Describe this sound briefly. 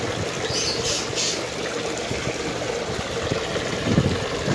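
Steady splashing and trickling of a garden pond's fountain jets pouring into the water.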